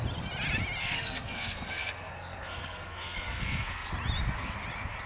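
A flock of white cockatoos screeching in flight: many harsh, overlapping calls that thin out after about two and a half seconds, over a steady low rumble.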